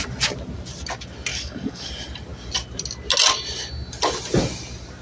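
Handling noise from hands moving over the moped's seat and handlebar: rubbing and a few sharp clicks, the loudest about three and a half to four and a half seconds in, over a low steady hum.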